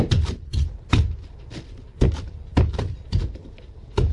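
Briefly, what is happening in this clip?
A hand tool repeatedly striking and hacking at the foam packed under a fibreglass boat's dash.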